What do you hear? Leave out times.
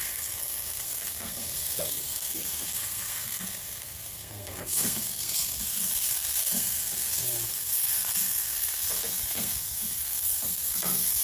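Chicken pieces sizzling on a grill's hot grates, a steady hiss, with scattered sharp clicks of metal tongs against the grate as the pieces are turned.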